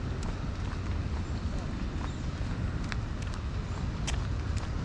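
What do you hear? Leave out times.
Outdoor ambience on a walk through a city park: a steady low rumble with faint voices of people passing and scattered short, sharp clicks.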